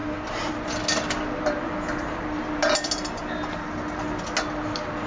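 Metal cookware clinking and clanking as a wok is handled among other pans: a few light clinks about a second in, a louder cluster of clanks about three seconds in, and one more near the end.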